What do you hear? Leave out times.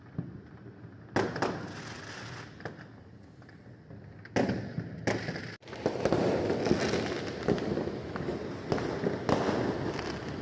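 Aerial fireworks going off.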